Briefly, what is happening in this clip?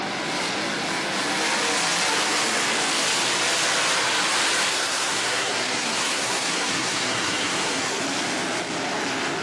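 Several UMP dirt modified race cars' V8 engines running hard around a dirt oval, a loud continuous roar of many engines at once. It swells louder a few times as the cars come nearer.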